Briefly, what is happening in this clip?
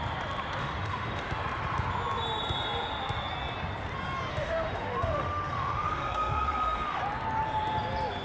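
Volleyballs being struck and bouncing against a steady din of indistinct voices and shouts in a large, echoing sports hall, with a few short high whistle blasts now and then.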